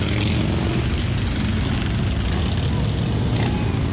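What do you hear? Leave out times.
A parade of large cruiser and touring motorcycles, trikes among them, riding past one after another, their engines running on without a break.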